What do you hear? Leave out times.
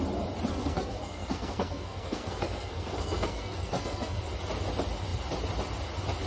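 Large-scale model train coaches rolling along the track: a steady, dense clatter of wheels over the rail with a low hum underneath.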